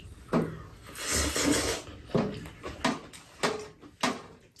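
Eating sounds at a meal: a drawn-out slurp of kimchi glass noodles about a second in, and several sharp clicks of chopsticks and spoons against bowls.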